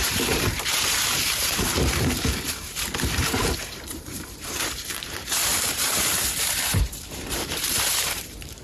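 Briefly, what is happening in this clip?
Crocheted raffia yarn crinkling and rustling in irregular bursts as a bodkin and a cord are worked up and down through the stitches and pulled through.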